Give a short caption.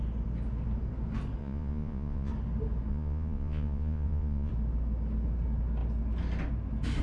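Mitsubishi 1000 Series suspended monorail car coming to a stop and standing at a station platform, its equipment giving a steady low hum with scattered clicks and knocks.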